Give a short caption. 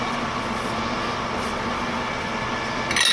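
Metallic clinks of a chuck key on the jaw screws of a large four-jaw lathe chuck as the jaws are adjusted to centre a shaft. The clinks come in short pairs.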